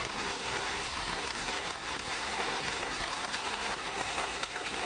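Water steadily churning and splashing in a shallow turtle tank, a constant rushing hiss without pauses.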